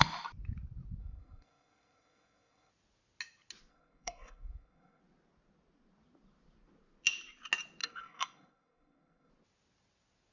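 Metal lid of a glass jar twisted open with a sharp click and a brief low grinding. A few seconds later come a couple of small clicks, then several ringing clinks of a spoon against the glass jar and ceramic plate as chutney is scooped out.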